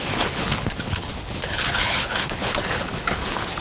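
Cleaning rod pushing a wet patch through a bore guide and down a rifle barrel: scraping with scattered light clicks and knocks. A low rumble of wind on the microphone runs underneath.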